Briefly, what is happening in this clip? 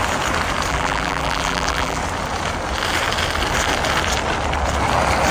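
Bicycle tyres rolling over an icy, snow-packed bike path: a steady gritty rolling noise.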